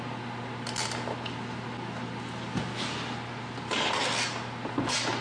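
Hand tools being handled at a truck door hinge: a few light clicks, then a louder metallic clatter about three and a half seconds in, over a steady low hum.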